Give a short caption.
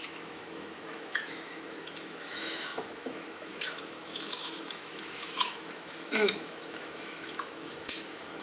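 Close-up eating sounds: bites and chewing of a Flamin' Hot Cheeto-crusted fried pickle, heard as irregular short crunches and wet mouth clicks.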